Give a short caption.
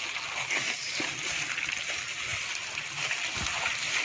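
Wet squishing and plastic rustling of a gloved hand kneading raw beef mince with egg, onion and gram flour.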